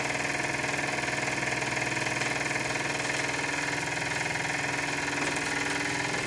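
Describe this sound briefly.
Microcosm M1 double-acting marine steam engine running fast on steam, a steady rapid mechanical chatter.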